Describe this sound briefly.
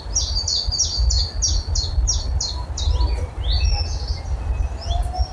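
Songbirds singing.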